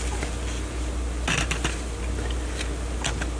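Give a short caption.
Handling noises from a paper towel and small feeding syringe held in the hand while feeding a newborn cottontail.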